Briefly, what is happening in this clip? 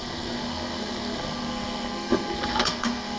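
Steady electrical hum with a handful of sharp plastic clicks scattered through it, from an RC transmitter's switch and sticks being worked.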